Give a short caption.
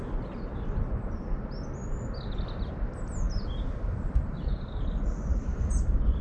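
Wind buffeting the microphone with an uneven low rumble, while small birds chirp in many short, high calls.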